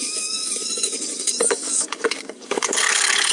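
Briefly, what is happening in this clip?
Small handheld rotary tool with an abrasive disc grinding a steel strip.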